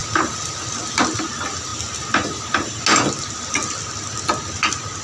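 Flat steel spatula scraping and tapping against a steel kadai as thick mutton pepper fry is stirred: irregular scrapes and clinks, the loudest about three seconds in, over a faint steady hiss.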